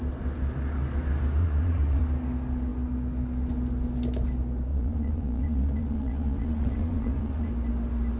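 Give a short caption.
Cabin sound of a 40-foot Blue Bird RE school bus under way: steady low rumble of its rear-mounted CNG engine with road noise.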